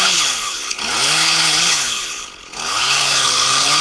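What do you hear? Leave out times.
Small top-handle chainsaw revving up and down in about ten short bursts as it cuts branches off a spruce trunk.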